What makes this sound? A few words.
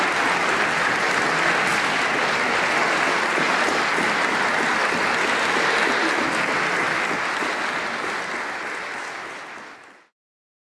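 audience applause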